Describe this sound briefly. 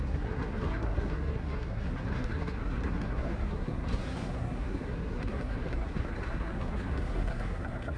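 Mountain bike descending a dirt trail at speed: heavy wind rumble on the microphone, with the tyres and the rattling bike giving many small knocks and clatters throughout.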